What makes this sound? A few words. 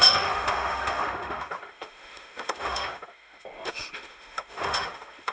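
snowmobile engine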